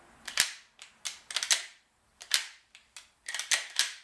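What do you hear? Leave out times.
Winchester Model 62 .22 pump-action rifle being cycled by hand, its slide and action clacking open and shut.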